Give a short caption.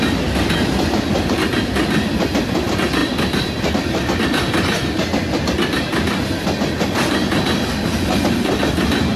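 Freight train cars rolling past at a grade crossing: a continuous rumble of steel wheels on rail, with steady clicking and clatter as the wheels pass over the rail joints.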